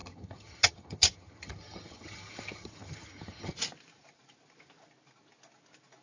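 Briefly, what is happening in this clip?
Light aircraft engine idling steadily.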